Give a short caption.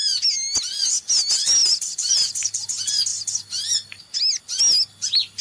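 Loud, agitated chattering of sunbirds played as a bird-lure recording: kolibri ninja sunbird calls combined with sogok ontong sunbird calls.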